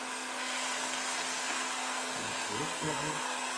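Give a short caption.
A hot-air heat gun starts after a few clicks.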